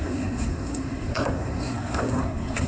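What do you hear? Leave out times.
Hydraulic quick-connect coupler being pushed onto its fitting on a track loader's auxiliary hydraulics: a few single metal clicks.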